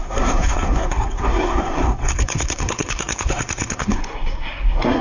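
Paintball marker firing one rapid full-auto burst of about fifteen shots a second, lasting nearly two seconds from about two seconds in. Before and after it, wind rushes on the microphone with rumbling as the shooter runs.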